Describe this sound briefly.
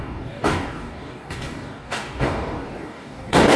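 Firecrackers going off at varying distances.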